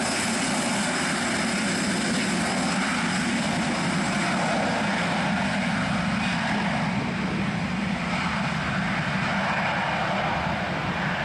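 An Airbus A320-214's twin CFM56 jet engines running loud and steady at high thrust as the airliner starts its takeoff roll. The high-pitched whine fades from about halfway through as the aircraft turns away.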